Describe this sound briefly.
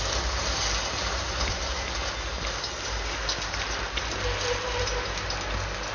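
Stuffed potato paratha frying in butter on a hot tawa: a steady sizzle.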